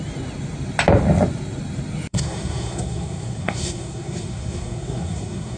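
A glass jar knocked down on a kitchen counter about half a second in, a sharp knock with a brief ring, then a few faint clicks of jars and spoon, over a steady low hum.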